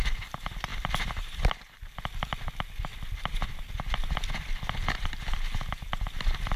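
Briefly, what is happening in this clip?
Specialized Turbo Levo electric mountain bike riding fast over rough, rooty forest dirt: a constant clatter and rattle from the bike over the bumps, over a low rumble.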